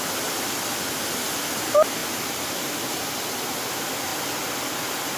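Steady rushing of a waterfall and stream, an even hiss of falling water. About two seconds in there is one brief, loud, high-pitched sound.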